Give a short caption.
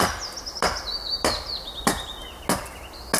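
Small hatchet chopping alder wood into chips on a chopping block.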